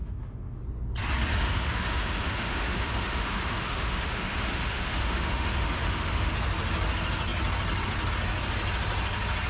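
Starter motor spinning a 445-cubic-inch SB2 small-block V8 in a dirt Super Late Model without it firing, used in place of a pre-lube pump to push oil through the fresh engine. The steady whirring cranking starts about a second in and runs until near the end, over a steady low hum.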